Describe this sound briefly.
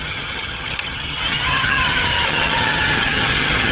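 Wooden roller coaster train running on its track, heard from onboard: a steady rumble of the wheels with wind rushing over the microphone.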